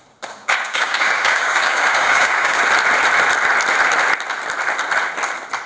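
Audience applauding: a few scattered claps at first, full applause from about half a second in, then thinning out and fading near the end.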